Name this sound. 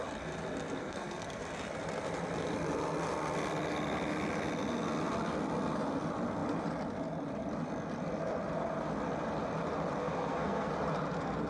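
model train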